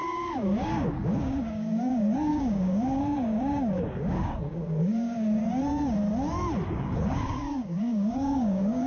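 FPV racing quadcopter's electric motors and propellers whining, heard from on board, the pitch swinging up and down about twice a second as the throttle is worked in flight.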